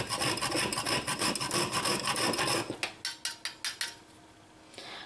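A whole nutmeg rasped quickly back and forth on a stainless-steel microplane grater, about four to five strokes a second, slowing to a few single strokes and stopping about three and a half seconds in.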